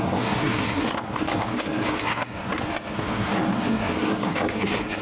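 Scuffle in a car's back seat: clothing rustling and a rapid, irregular run of knocks and clicks against the interior as an officer grapples with a suspect.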